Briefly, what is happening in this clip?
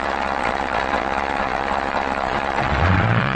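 Tractor engine running steadily after starting abruptly.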